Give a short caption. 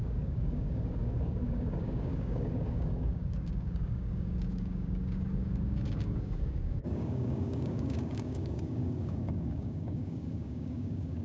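Car engine and road noise while driving.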